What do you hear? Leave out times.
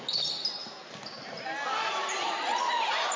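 Basketball game in a large, echoing gym: the ball bouncing on the hardwood court amid overlapping shouts and chatter from players and the crowd.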